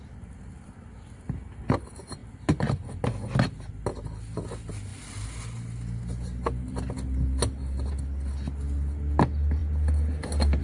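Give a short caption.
Scattered metallic clinks and knocks of hand tools, a socket wrench and loose sockets, against each other and the car's underside during an oil change.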